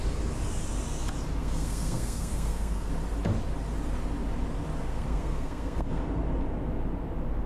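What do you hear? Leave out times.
Iwata Supernova spray gun hissing as it sprays metallic silver base coat, in passes.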